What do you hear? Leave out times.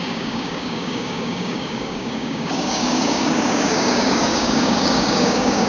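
Turbine aircraft engines running on a flight line.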